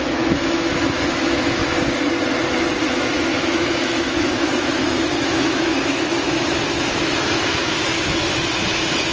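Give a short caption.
Boeing 787 Dreamliner's jet engines running as the airliner rolls along the runway after landing, a steady loud hum and rush without rises or falls.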